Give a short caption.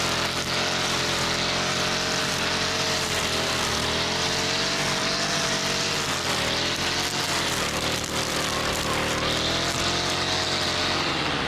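Stihl FS55R string trimmer's 27.2cc two-stroke engine running steadily as it warms up after a cold start.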